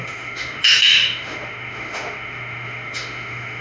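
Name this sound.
clink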